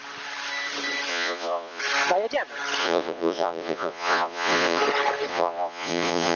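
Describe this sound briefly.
PZL M28's twin Pratt & Whitney PT6A turboprops at takeoff power, heard from inside the cockpit.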